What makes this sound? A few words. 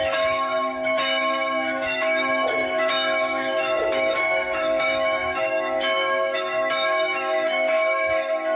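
church bell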